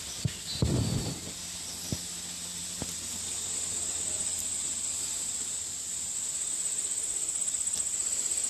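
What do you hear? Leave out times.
A steady, high-pitched insect chorus.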